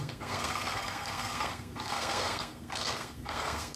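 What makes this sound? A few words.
cat toy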